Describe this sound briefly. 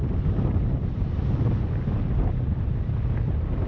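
Strong wind rumbling over the microphone of a camera moving fast along a gravel dirt trail, with a scatter of small crackles from gravel underneath.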